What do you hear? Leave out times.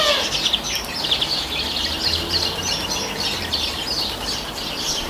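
Small songbirds chirping and twittering in a dense, continuous chorus of short high calls.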